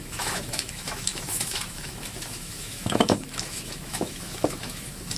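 Plastic chess pieces knocked down on a board and a chess clock's buttons pressed during fast blitz play: a string of sharp clicks and knocks, loudest in a cluster about halfway, with a few single taps after it, over a steady hall background.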